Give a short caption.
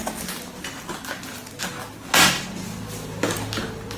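Cardboard box being pulled open by hand: rustling and small clicks of the flaps and packing tape.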